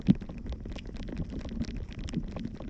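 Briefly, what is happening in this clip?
Dense crackling and rustling from a camera strapped to a walking Yorkshire terrier's harness: the dog's fur and harness rubbing on the microphone over a low rumble.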